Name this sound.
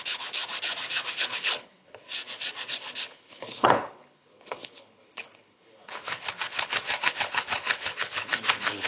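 file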